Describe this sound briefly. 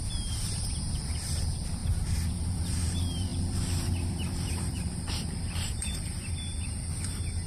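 Outdoor summer ambience: a steady drone of insects, a low hum beneath it, faint bird chirps, and scattered light clicks.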